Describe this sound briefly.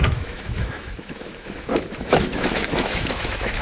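Mountain bike riding down a dirt forest trail: tyres rolling over dirt and roots, the bike rattling and clattering over bumps, with wind rushing over the microphone.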